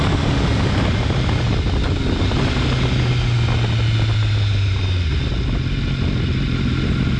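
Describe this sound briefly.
BMW S1000RR's inline-four engine running at part throttle under heavy wind rush.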